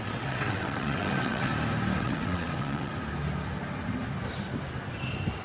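Street traffic: a motor vehicle's engine running close by over a steady hum of town traffic.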